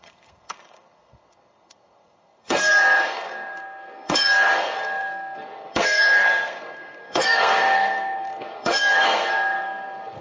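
Five shots from a Taurus 85 Ultra Lite .38 Special revolver, starting about two and a half seconds in and about a second and a half apart, each answered by a steel target plate ringing with a clear tone that dies away before the next shot.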